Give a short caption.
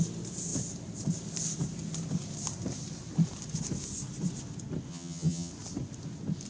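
Cabin sound of a 2013 Chevrolet Volt rolling slowly with propulsion power reduced.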